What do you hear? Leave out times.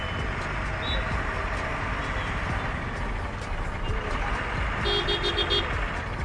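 Busy street traffic at a standstill: vehicle engines running with steady traffic rumble.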